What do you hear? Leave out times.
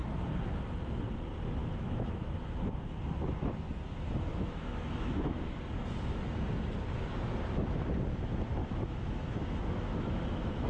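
Wind buffeting the microphone: a steady, loud low rumble and rush that wavers in strength.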